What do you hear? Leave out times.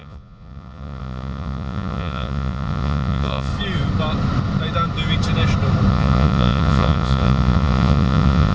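Steady low rumble of tyres and engine heard inside a car's cabin at motorway speed.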